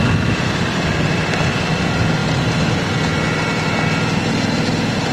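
John Deere garden tractor engine running steadily as the tractor drives, towing a Bambini ice resurfacer across the rink.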